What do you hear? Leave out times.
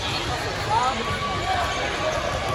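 Basketball bouncing and being dribbled on a hardwood court.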